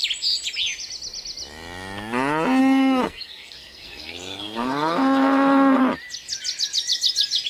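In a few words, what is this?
cow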